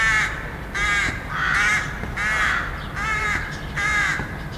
Rue Raymond Bélinguier, Chambéry, France - Corbotière
Corbotière urbaine, nichage de corbeaux freux et perruches de balcon.
10 April 2019, 15:30